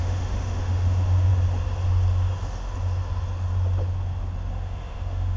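Irish Rail 29000 class diesel multiple unit pulling away, its diesel engines giving a low rumble that fades slowly as it moves off.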